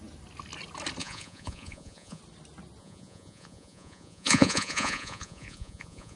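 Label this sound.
water splash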